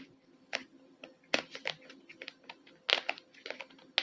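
Small hard plastic toy pieces clicking and tapping as they are handled and fitted together: a Happy Meal Belle figure, her castle piece and its separate door. The clicks come irregularly, about a dozen, with a few sharper ones standing out.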